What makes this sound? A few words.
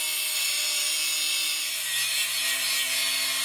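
angle grinder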